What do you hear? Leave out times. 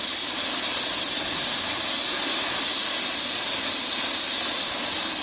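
Airbus EC135P-2 twin-turbine helicopter running on the ground just after touchdown, main rotor turning and turbines whining.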